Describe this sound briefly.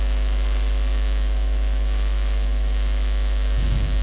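Steady electrical mains hum picked up by the recording: a strong low hum with a ladder of steady overtones above it.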